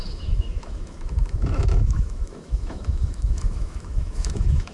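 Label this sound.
wind noise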